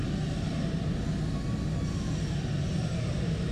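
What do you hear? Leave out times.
Loud, steady din of a ship's engine room: the engines and other machinery running, with no break or change.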